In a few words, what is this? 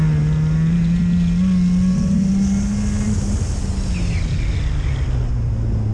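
car engine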